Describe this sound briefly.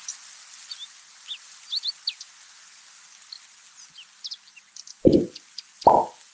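Small birds chirping faintly in short bursts over a steady hiss.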